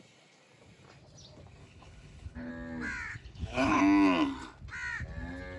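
Zebu cattle mooing: several drawn-out calls starting about two and a half seconds in, the loudest about four seconds in, its pitch rising and then falling. Crows cawing in short, higher calls between them.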